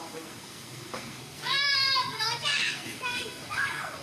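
A run of four or five loud, high-pitched, arching cries from a macaque, starting just under two seconds in, each short and rising then falling in pitch.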